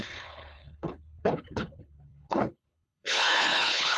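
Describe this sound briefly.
Handheld corded electric drill boring into the wooden blocks that the lathe stands on.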